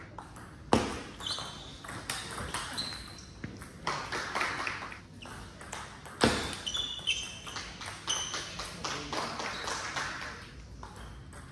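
Table tennis rallies: the plastic ball clicking in quick succession off rubber bats and the table top, with two much louder sharp hits. Short high squeaks come from shoes on the court floor as the players move.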